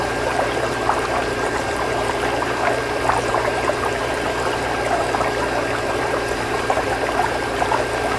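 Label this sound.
water pump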